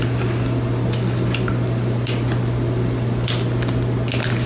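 A few faint, scattered clicks and soft crinkles of plastic bag packaging being handled, over a steady low electrical hum.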